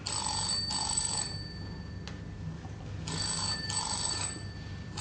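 Landline telephone bell ringing: two rings starting about three seconds apart, then a short ring near the end.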